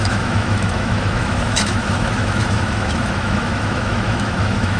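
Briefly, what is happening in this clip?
Egg, cheese and bread frying in a non-stick pan: a steady sizzle over a constant low hum, with a few sharp clicks of the metal spatula on the pan.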